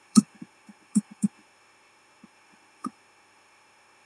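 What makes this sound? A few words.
computer keyboard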